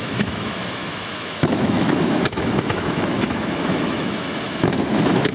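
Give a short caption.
Fireworks display: a dense, continuous barrage of bursting shells, with a steady rumble under many sharp bangs and crackles.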